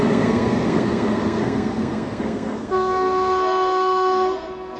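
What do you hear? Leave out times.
WAP-7 electric locomotive and coaches of an arriving passenger train running in past at close range, a steadily growing rumble of wheels on rail.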